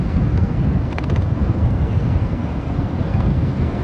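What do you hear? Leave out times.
Wind buffeting the microphone over city street traffic noise: a loud, uneven low rumble with no clear single event.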